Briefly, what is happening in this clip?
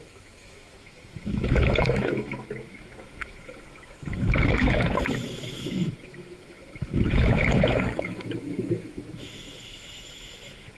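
Scuba diver breathing through a regulator underwater.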